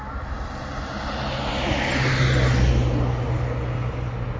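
A motor vehicle passing: its engine and road noise swell to a peak about halfway through, then fade, with a steady low engine hum underneath.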